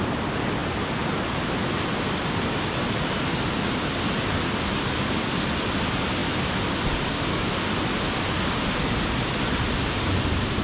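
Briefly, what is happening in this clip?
Steady, loud rushing of a fast-flowing, rain-swollen river.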